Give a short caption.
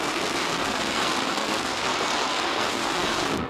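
Loud, steady rush of airflow mixed with the electric motor and propeller of a Bixler 2 foam RC plane, heard through a camera mounted on the plane in flight.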